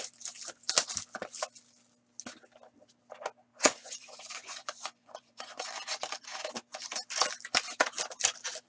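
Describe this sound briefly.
A cardboard trading-card hobby box being opened by hand: a run of scraping, rustling and tearing of cardboard and packaging.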